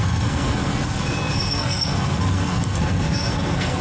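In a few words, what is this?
traffic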